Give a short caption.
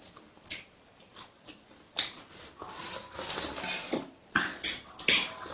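Eating sounds from two people at a table: chewing, breathing and a sip from a mug, with spoon and fork working on a ceramic plate, in short irregular bursts.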